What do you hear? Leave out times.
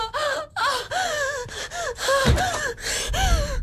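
A woman gasping and sobbing in distress.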